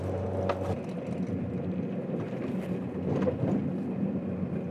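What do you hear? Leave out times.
Lada Niva 4x4's engine running with a steady low drone as it drives on a rough dirt track. The sound changes in character a few times.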